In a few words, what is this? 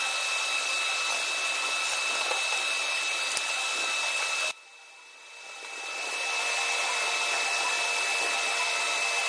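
machinery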